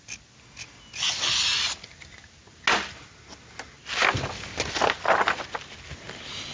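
Scissors snipping and then sliding through cloth with a short hiss. A single sharp knock follows, the loudest sound. Then comes a flurry of rustling and scraping as a metal vent grille is handled on crinkly kraft paper.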